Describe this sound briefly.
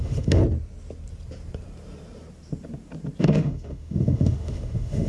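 Plastic trim-removal tool scraping and prying at a round plastic screw-cover cap on a vinyl door panel, with sharp clicks and knocks over a low rumble.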